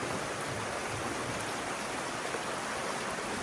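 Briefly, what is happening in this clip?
Pond water pouring steadily through a breach cut in a beaver dam, a fast, churning rush down the narrow channel as the pond drains.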